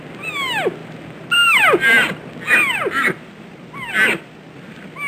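Deer calling: a run of high, squealing calls, each falling steeply in pitch, some coming in quick pairs.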